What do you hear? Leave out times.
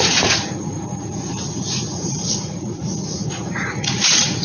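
Soft rustling and handling noises from scone dough being gathered on a floured bench and the paper-lined baking tray being moved.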